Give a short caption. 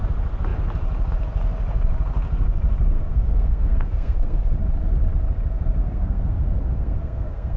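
A Honda Grom's small single-cylinder engine running steadily at riding speed, with wind rushing over the helmet-mounted microphone.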